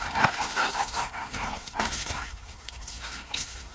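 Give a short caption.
Three dogs, one an American Bulldog x Lurcher puppy, play-fighting in leaf litter: scuffling, panting and a few short vocal yips or growls.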